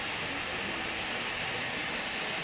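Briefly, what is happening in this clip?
Steam locomotive blowing off steam.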